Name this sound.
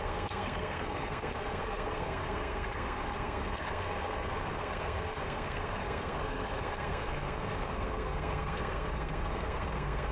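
ticking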